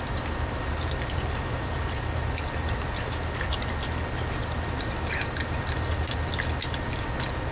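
Steady low hum and hiss of a night-vision camera's recording, with scattered small clicks and ticks from a raccoon eating.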